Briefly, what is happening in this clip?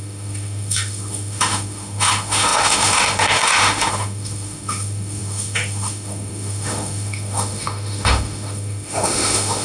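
Cutlery clinking and scraping on dishes while food is eaten, with some chewing. The clinks come in scattered short strokes.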